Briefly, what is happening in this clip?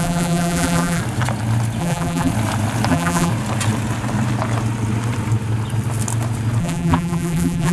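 Four-wheel-drive's engine running steadily at low revs as the vehicle crawls through a shallow, rocky river crossing.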